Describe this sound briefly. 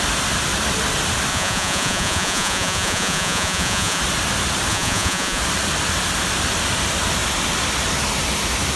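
Shiraito Falls, many thin cascades pouring off a cliff into a rocky stream: a steady, even rush of falling water.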